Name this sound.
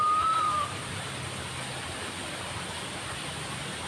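rooster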